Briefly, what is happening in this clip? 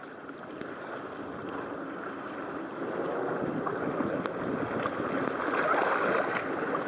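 Fast-flowing water rushing and splashing down a wild-water river slide channel, heard loud and close from a camera at the waterline.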